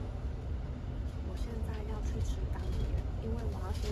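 Steady low rumble of a double-decker bus's engine and road noise, heard from inside on the upper deck, under a woman's talking.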